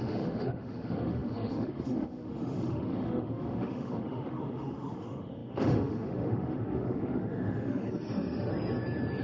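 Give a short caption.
Two heavy cruise-missile blasts.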